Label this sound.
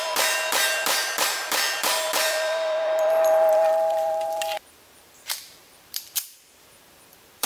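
pistol gunshots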